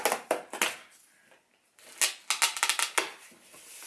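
Cardboard blind box being torn open by its pull-tab and pulled apart: quick runs of crackling rips and rustles, a short pause about halfway, then more tearing and handling of the cardboard.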